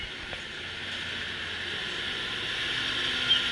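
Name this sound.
hiss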